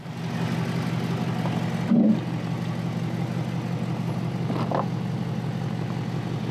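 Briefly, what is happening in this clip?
2015 Porsche Cayenne S's 3.6-litre twin-turbo V6 running steadily at low revs while the SUV crawls over a dirt off-road trail.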